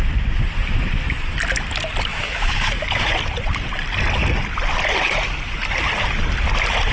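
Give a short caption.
Sea water washing and splashing at the shore, with wind buffeting the microphone as a low rumble.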